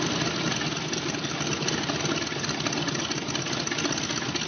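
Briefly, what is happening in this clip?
Propeller aircraft engine running steadily at idle, its propeller spinning.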